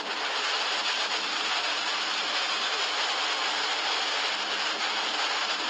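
A torrent of muddy floodwater, a lahar, rushing down a street after heavy rain: a steady, even rushing noise.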